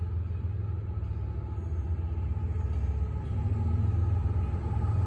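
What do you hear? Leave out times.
Union Pacific freight diesel locomotives approaching along the track.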